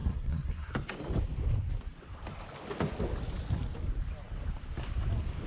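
Wind buffeting the microphone on an open boat deck, with water washing against the hull, and a few short knocks spread through.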